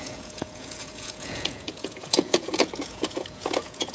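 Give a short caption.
Scattered clicks, taps and knocks of hands-on work on a car's front end: the plastic front bumper cover and its fixings being handled and fitted.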